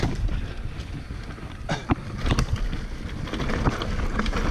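Wind buffeting a helmet camera's microphone as an electric mountain bike rides a rough, rocky trail, with frequent short knocks and rattles from the bike jolting over the ground.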